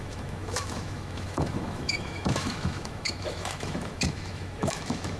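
Badminton rally: sharp racket strikes on the shuttlecock about once a second, with players' shoes squeaking on the court between shots.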